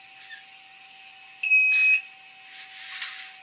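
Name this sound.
3D printer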